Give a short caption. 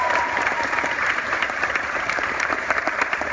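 Audience applauding: many hands clapping steadily for an award announcement at an animal show.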